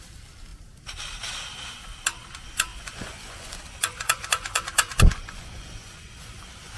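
Igniter clicks while a portable camping gas stove is lit: two single clicks, then a quick run of about seven, followed by a loud low thump a little after five seconds in.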